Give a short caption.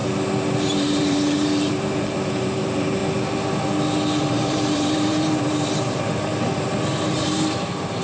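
W130 wheel loader's diesel engine running as the machine drives.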